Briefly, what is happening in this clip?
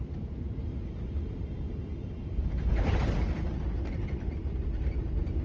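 Boeing 777-200LR landing, heard from inside the cabin: a steady rumble of GE90 engines and airflow.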